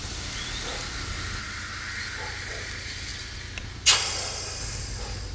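Steady hiss of compressed air from a pipe-lining inversion chamber as air pressure pushes a resin-soaked liner into the old sewer pipe, turning it inside out. About four seconds in there is a single sharp, loud burst that dies away within half a second.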